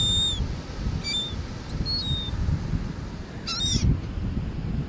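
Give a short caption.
Gulls calling.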